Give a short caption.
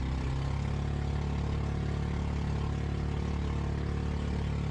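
Service boat's engine running under way at speed.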